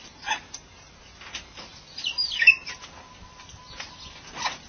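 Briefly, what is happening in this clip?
African grey parrots calling.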